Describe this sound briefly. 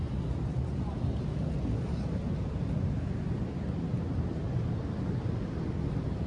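Steady rushing of fast-flowing river water, an even noise that is strongest low down.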